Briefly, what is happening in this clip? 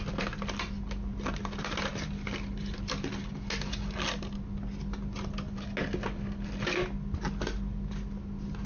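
Small cardboard box with a plastic blister insert being handled and opened by hand.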